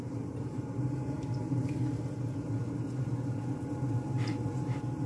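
A kitchen appliance running with a steady low hum, with a faint light tap about one and a half seconds in and another near the end.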